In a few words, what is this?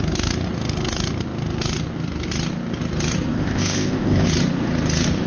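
snow blower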